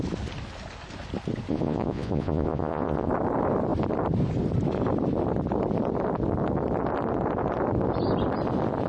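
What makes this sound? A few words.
wind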